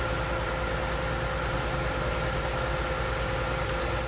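An engine running steadily at a constant speed: a low drone with a faint steady whine above it.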